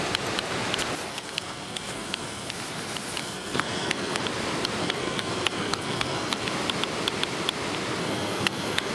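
Loud, steady rushing noise with many small, sharp clicks scattered irregularly through it, more of them in the second half.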